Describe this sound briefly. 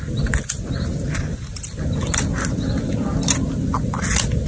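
Small scissors snipping and crunching into a shrivelled red chilli pepper pod.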